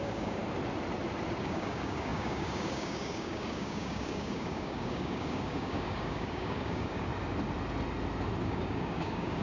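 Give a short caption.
Class 37 diesel-electric locomotive 37607.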